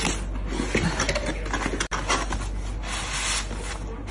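Cardboard gift box being opened by hand: flaps and paper scraping and rustling in several short spells, the longest near the end as the inner box slides out.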